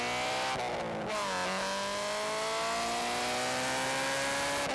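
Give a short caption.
Car engine accelerating hard through the gears.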